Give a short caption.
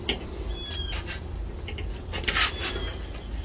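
Soft rustling and rubbing of a cardboard template pressed down by hand.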